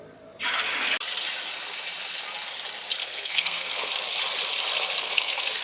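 Catfish pieces, coated in turmeric and cornflour, going into hot oil in a wok and deep-frying with a loud, steady sizzle. The sizzle starts about half a second in and gets fuller about a second in.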